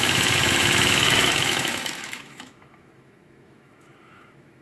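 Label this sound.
sewing machine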